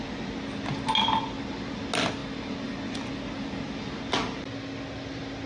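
Small hard objects being handled: a glassy clink with a brief ring about half a second in, then two sharp clicks about two seconds apart, over a steady low hum.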